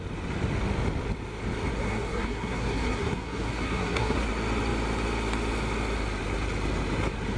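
Triumph Explorer XCa motorcycle's three-cylinder engine running steadily at low speed while the bike rolls along a grass track.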